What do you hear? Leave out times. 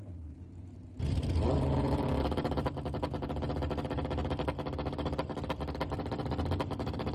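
Drag-racing engines at high revs, heard in a string of short clips joined by abrupt cuts. Loud steady engine running alternates with revs that climb in pitch as the vehicles accelerate.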